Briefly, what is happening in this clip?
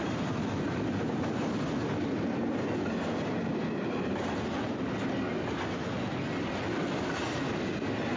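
Double-stack container train of loaded well cars rolling steadily past at close range: a continuous rumble and rattle of wheels on rail, with a sharp click from the wheels now and then.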